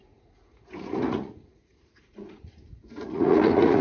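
Granite fencing posts scraping against stone as they are slid off a tractor trailer: a short scrape about a second in, then a longer, louder one from about three seconds in.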